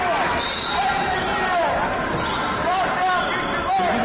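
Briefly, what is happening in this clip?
Many overlapping voices shouting at once in a large gym hall, coaches and spectators yelling during a youth wrestling bout.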